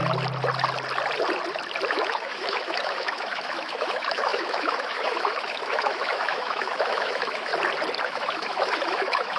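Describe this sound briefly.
Small stream cascading over rocks in a little waterfall: a steady splashing and trickling rush of water.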